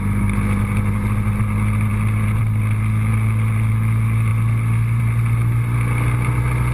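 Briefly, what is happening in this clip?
A vehicle's engine drones steadily while it is under way, heard with road and wind noise.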